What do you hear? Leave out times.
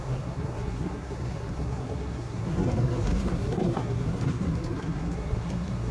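Car engine running at low speed with a steady low rumble as it drives along a packed-snow forest road.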